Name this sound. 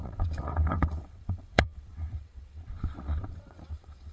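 paintball marker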